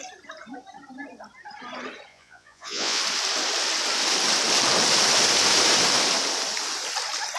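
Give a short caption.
Small waves washing up a sandy shore right at the water's edge, two in turn.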